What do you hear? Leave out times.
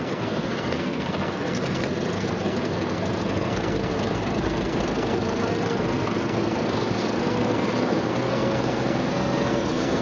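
Engine of a 1963-built tank running steadily as the tank drives, heard from on top of the hull.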